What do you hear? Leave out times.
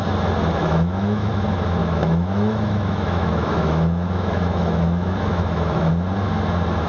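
Car engine idling, heard from inside the cabin.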